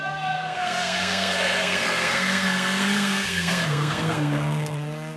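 Historic rally car, a Volvo PV, passing close on a snowy stage: its four-cylinder engine pulling hard with the pitch falling steadily, over a loud hiss of tyres on snow. The pitch drops as it passes about four seconds in, then the sound fades.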